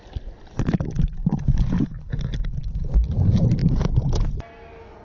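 Pool water splashing and sloshing right against a phone's microphone as a swimmer pushes off: a loud, muffled rumble full of crackles that stops suddenly about four and a half seconds in.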